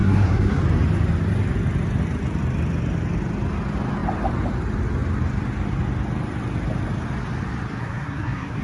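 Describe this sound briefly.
Road traffic.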